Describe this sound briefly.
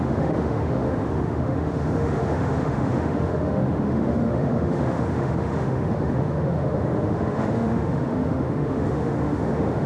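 Steady low rumble of a large passenger ferry's engines passing close offshore, with a faint steady hum under it and brief gusts of wind on the microphone.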